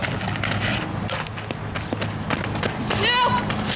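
Sharp knocks of a softball smacking into leather gloves during an infield fielding and throwing drill, with a short high-pitched voice call about three seconds in, the loudest moment.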